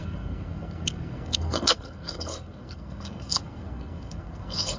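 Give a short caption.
Close-up eating sounds: a person chewing pieces of boiled barracuda and rice eaten by hand, with wet mouth noises and scattered sharp clicks and smacks.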